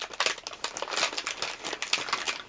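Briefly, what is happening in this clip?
Clear plastic bag of soft plastic swimbaits crinkling and crackling as it is handled in the hands, a dense, unbroken run of sharp crackles.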